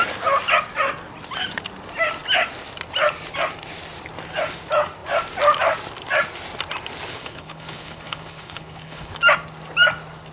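Beagle hounds barking: a quick run of short barks, a lull, then two louder barks near the end.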